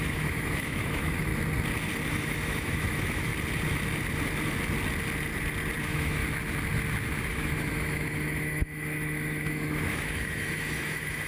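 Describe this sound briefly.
Ultralight trike's engine and propeller running steadily in flight, with wind rush over the open cockpit.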